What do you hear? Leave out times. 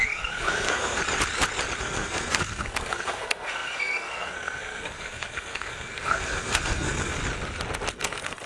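Electric motor and gears of a 1/10-scale Thunder Tiger Phoenix BX 2 RC buggy whining, rising in pitch several times as it accelerates, over the rattle and crunch of its wheels on dirt, heard from a camera riding on the buggy.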